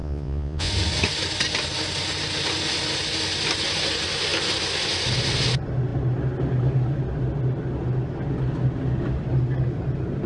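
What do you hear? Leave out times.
Jeep hy-rail vehicle rolling along railroad track: a steady low rumble of its engine and rail wheels on the rails.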